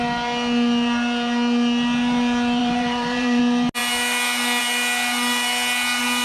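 Electric quarter-sheet palm sander running steadily against stained wooden boards, a loud even buzzing hum. It cuts out for an instant about three and a half seconds in and resumes at a slightly different pitch.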